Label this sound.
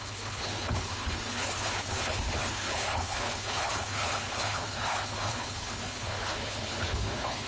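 vacuum cleaner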